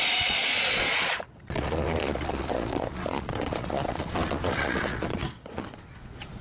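Electric drill whining up to speed and boring through the plastic bumper and lip for about a second and a half. Then come the clicks and scrapes of a Stanley hand rivet gun being worked, with one sharp snap just before five and a half seconds in as the rivet is pulled.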